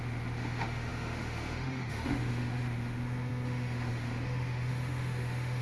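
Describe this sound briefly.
JCB 3CX backhoe loader's diesel engine running steadily under load while the backhoe digs and moves soil.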